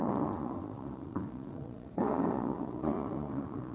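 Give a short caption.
Tennis rally in an indoor hall.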